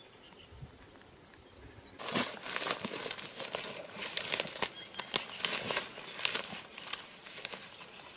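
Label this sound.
footsteps in grass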